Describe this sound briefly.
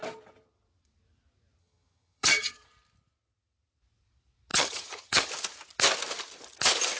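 .45-calibre lead air-rifle slugs striking targets.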